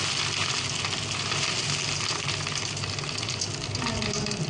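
Dry puffed-rice snack mix (bhuja) poured onto a stainless steel plate: a dense crackling rustle of many small, light pieces landing on the metal and on each other.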